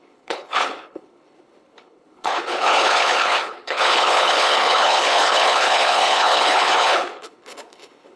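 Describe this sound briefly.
Operation board game's electric buzzer going off in harsh buzzes, each set off when the tweezers touch the metal edge of a cavity and light the patient's red nose.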